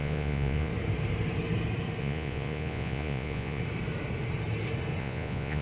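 Steady low rumble of engine and tyre noise heard inside the cab of a 2021 Ford F-150 with the 5.0-litre V8, rolling at low speed through a turn.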